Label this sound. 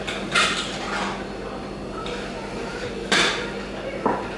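toys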